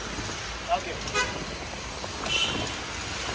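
Open-top safari jeep's engine running with a steady low rumble, heard from the back seat, with a short toot about a second in.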